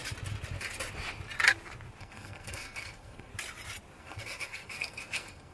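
Thin metal plates of a flat-pack hobo stove clinking and scraping against one another as they are handled and slid apart. There is one sharp metallic clack a little under one and a half seconds in.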